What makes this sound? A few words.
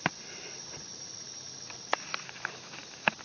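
crow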